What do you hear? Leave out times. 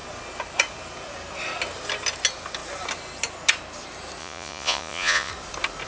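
Spanner clicking and scraping against the clutch master cylinder's mounting bolt as it is tightened a little at a time: irregular light metallic clicks and knocks.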